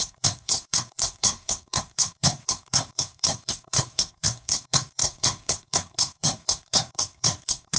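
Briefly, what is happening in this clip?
Small mechanical alarm clock ticking faintly with a quick, even tick.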